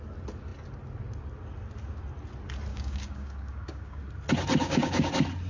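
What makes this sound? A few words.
scraping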